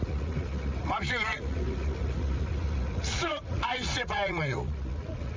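A man speaking in short, broken phrases over a steady low rumble, with pauses between the phrases.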